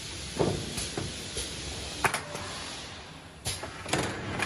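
Automatic paper tube core cutting machine's loader working with a steady hiss and hum. A low thump and several sharp clacks come as a paper tube core is dropped onto the metal feed rail and pushed along toward the chuck.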